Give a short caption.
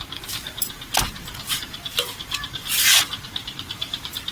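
A small knife cutting a boiled potato into small pieces over a steel plate: faint scattered clicks and taps, about six of them, as the blade cuts and pieces drop onto the metal.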